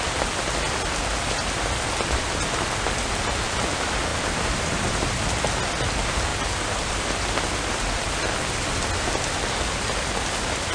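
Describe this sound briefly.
Steady rainfall.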